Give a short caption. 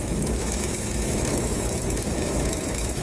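Flux-cored arc welding running steadily as a loud, dense noise, with the welder set at about 24 volts and 200 amps.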